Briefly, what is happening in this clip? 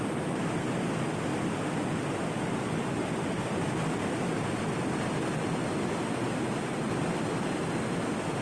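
Flowing river water, a steady, even rushing that does not change.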